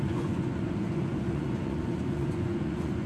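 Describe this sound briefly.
Steady cabin hum inside a Boeing 787 Dreamliner taxiing, the engines at taxi power, with a few faint clicks.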